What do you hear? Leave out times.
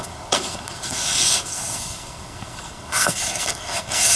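A hardcover book being handled and opened.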